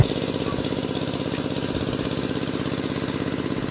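A brief loud noise at the very start, then an engine running steadily with an even, rapid throb.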